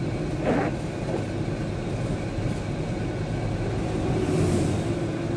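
Steady engine and tyre noise of a vehicle driving on a wet road, heard from inside the cabin. There is a short sound about half a second in and a swell of hiss near the end.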